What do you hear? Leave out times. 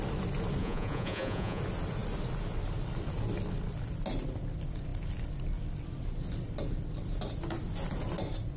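A metal ladle and a wire-mesh strainer scooping boiled banana heart out of a large steel pot of cooking water, with scraping and sharp knocks of metal on the pot.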